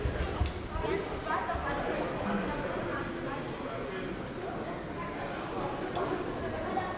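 Indistinct background chatter of many people in a large, echoing hall, with a few faint clicks.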